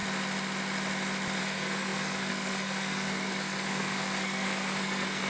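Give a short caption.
Lister HR6 six-cylinder diesel engine running steadily at a constant speed, its note unchanging.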